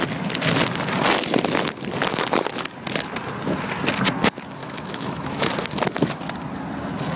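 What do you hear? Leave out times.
Handling noise on the recording device's microphone as the camera is turned over and around: rubbing, crackling and clicking.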